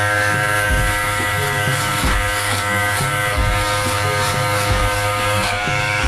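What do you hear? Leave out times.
Electric beard trimmer with a number one guard buzzing steadily as it cuts stubble.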